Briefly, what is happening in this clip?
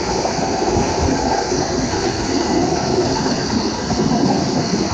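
River water rushing steadily.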